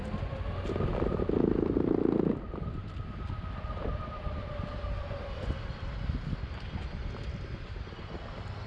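Metroboard electric skateboard riding along, its motor whining in a thin, slightly wavering tone over a steady rumble of wheels on pavement. The rumble grows louder and rougher for about a second and a half near a second in.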